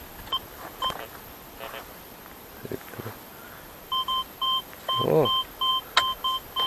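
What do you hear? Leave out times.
Fortuna Pro2 metal detector giving short, identical mid-pitched beeps as its coil is swept over a shallow buried target: a few scattered beeps early.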